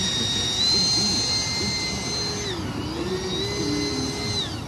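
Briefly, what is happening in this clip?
70 mm electric ducted fan of a radio-controlled MiG-15 model whining at part throttle.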